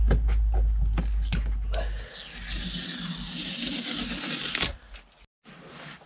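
Adhesive vinyl decal being peeled off a plastic dashboard plate: a few light handling clicks, then a couple of seconds of continuous ripping noise as the sticker lifts, ending in a sharp snap as it comes free.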